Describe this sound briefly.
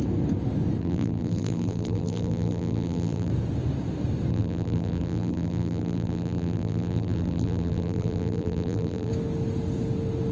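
Steady cabin noise of a jet airliner in flight: the engine drone and rush of air, with a held steady tone over it.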